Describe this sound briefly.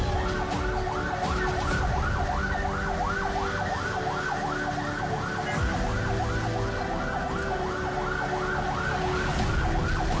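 Ambulance siren heard from inside the ambulance.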